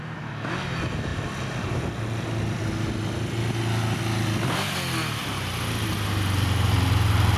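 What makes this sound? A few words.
motorcycle engine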